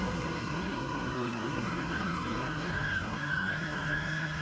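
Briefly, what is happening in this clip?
Race car engine heard from inside the cockpit, running hard and loud.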